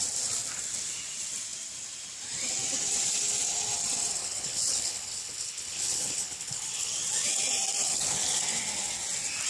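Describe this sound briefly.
Axial Yeti RC rock racer's brushless motor and drivetrain whining on a 2S LiPo, the pitch rising and falling through about three bursts of throttle as it drives across the grass.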